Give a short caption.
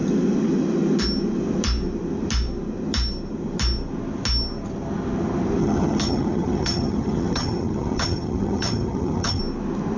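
Hand hammer forging hot steel on an anvil.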